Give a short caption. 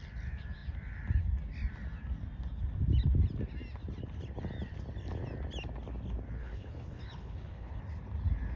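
Crows cawing repeatedly.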